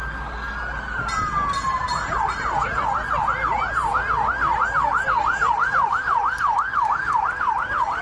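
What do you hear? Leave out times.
Emergency vehicle sirens sounding.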